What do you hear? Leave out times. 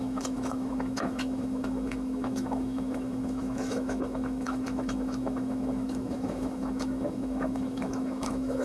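Close-miked eating sounds: fingers picking and scraping food off a plate, making scattered small clicks and soft scrapes, over a steady low hum.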